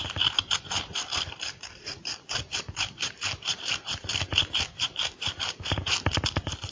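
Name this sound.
scrubbing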